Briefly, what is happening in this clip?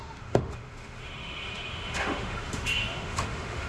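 Heavy cleaver chopping a goat carcass on a wooden chopping block.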